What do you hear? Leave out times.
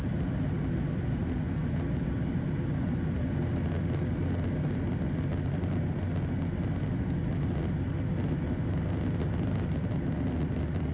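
Cabin noise of a Boeing 737 MAX 8 on its takeoff run, heard over the wing: its CFM LEAP-1B engines at takeoff thrust give a loud, steady low rumble with a faint steady tone, and the wheels rattle on the runway.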